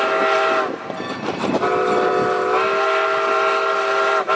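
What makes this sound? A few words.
steam train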